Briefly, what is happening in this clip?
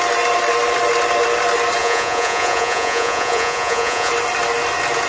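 KitchenAid Professional 5 stand mixer running a Kenome metal meat-grinder attachment, a steady motor-and-gear whine as the auger grinds raw pork.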